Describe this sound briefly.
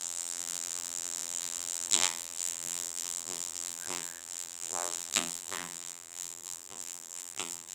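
Elephant apple pieces sizzling in oil in a nonstick pan, with a steady hiss.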